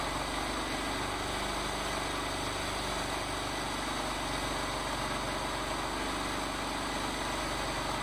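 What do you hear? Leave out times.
Engine of a homemade chainsaw mill running steadily at an even speed.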